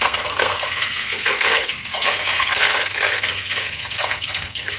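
Coarse ice cream rock salt sprinkled by hand onto ice cubes in a container: a quiet, steady run of small gritty clicks as the crystals land and the ice shifts.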